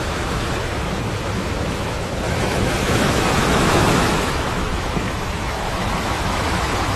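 Steady rushing wind noise on the microphone of a slowly moving open vehicle, swelling louder around the middle.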